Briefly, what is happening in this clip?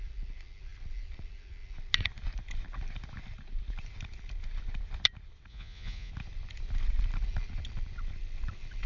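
Cannondale FSI Carbon 2 mountain bike ridden along a dirt forest trail.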